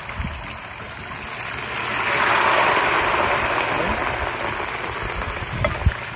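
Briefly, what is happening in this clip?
Parboiled potatoes going into a wok of hot oil.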